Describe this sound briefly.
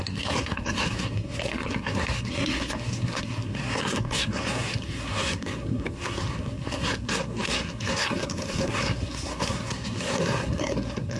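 White origami paper folded into a flasher tessellation crinkling and crackling as hands squeeze, twist and flex the folds, in an irregular run of small crackles.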